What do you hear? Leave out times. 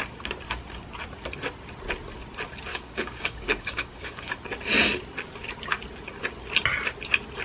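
Close-up eating sounds of a person chewing corn cheese (sweet corn under melted mozzarella).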